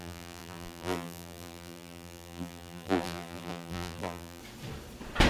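Kitchenware being handled around a foil-lined metal sheet pan of roasted Brussels sprouts: a handful of short knocks and scrapes, the loudest just before the end.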